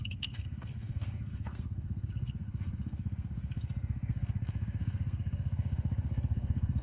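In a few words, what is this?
engine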